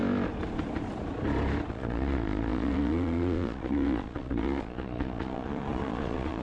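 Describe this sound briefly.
Dirt bike engine running under load on a trail, its revs rising and falling repeatedly as the throttle is worked.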